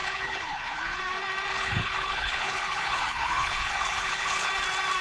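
Electric motors of a Huina radio-controlled toy excavator running with a steady whine, its pitch dipping briefly twice as it drives and works its arm; one short low thump about two seconds in.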